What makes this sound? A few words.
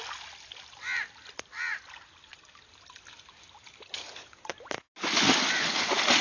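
water splashing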